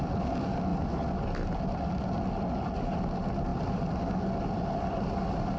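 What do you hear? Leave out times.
Steady rush of wind on the microphone and tyre rumble as a cross bike rolls along a dirt singletrack, with faint scattered ticks.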